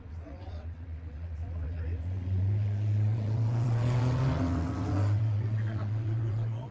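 A car engine close by, rising in pitch as it accelerates, loudest in the middle and then falling away about six and a half seconds in as the car drives past.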